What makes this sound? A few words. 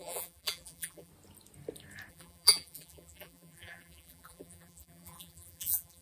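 chewing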